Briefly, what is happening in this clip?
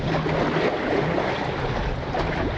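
Steady wash of sea waves against breakwater rocks, with wind buffeting the microphone.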